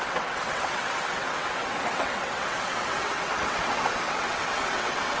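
Steady tyre and wind noise of a car driving at speed, a continuous even rush with no change.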